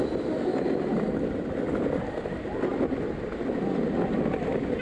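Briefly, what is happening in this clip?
Continuous road and wind noise from a camera moving along a rough city street, with scattered knocks and rattles from bumps in the pavement.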